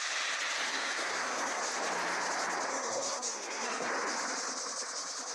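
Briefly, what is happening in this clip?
Cars passing on a road close by.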